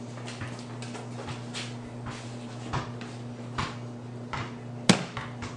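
A textured clay slab tossed and slapped down onto a work table again and again to stretch it thinner: a dull slap about once a second, with one sharper knock about four and a half seconds in. A steady low hum runs underneath.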